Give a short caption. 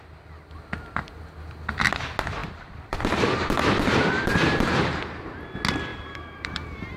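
Fireworks display finale: a quick series of sharp bangs from bursting shells, building into dense clusters of bangs and crackling several times, heard through a mobile phone's small microphone.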